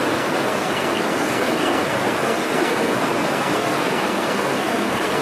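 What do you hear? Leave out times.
Fast-flowing creek rushing over rocks in rapids: a steady, even rush of water. Short high pinging calls of bell miners (bellbirds) sound faintly through it now and then.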